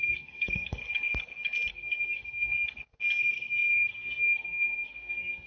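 NOAA 19 weather satellite's APT signal demodulated by a software-defined radio: a steady high tone with a regular tick-tock about four times a second, briefly cutting out about two and a half seconds in. A few knocks about half a second in and again near the end.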